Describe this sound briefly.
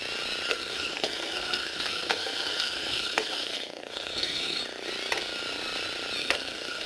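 Lego Technic eight-legged walking robot turning in place: its electric motor and plastic gear train run with a steady, wavering whine, while the gear-driven linkage legs click as they step.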